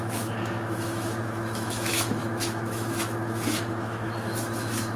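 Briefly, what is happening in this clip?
Butcher's knife slicing through hide and membrane on a hanging deer carcass, with skin being pulled and peeled away.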